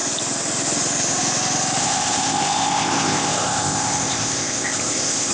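A motor vehicle passing by: a low engine hum that swells over a few seconds and fades away again, over a steady high hiss.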